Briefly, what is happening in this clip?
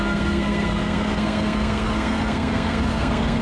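Car engine heard from inside the cabin.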